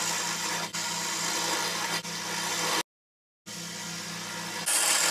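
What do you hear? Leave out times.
Wood lathe running with a steady hum while a turning tool cuts the spinning chokecherry, shaping a goblet's stem and foot: loud scraping, hissing cuts that start and stop again and again as shavings come off.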